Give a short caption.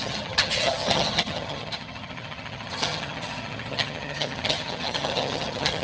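Automated side-loader garbage truck idling with a steady low engine hum, with clanks and rattles from its grabber arm as it works the curbside cart.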